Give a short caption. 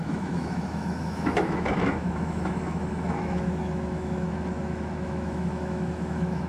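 Tata Hitachi hydraulic excavator's diesel engine running steadily under working load, with a whine that comes and goes as the boom and bucket move.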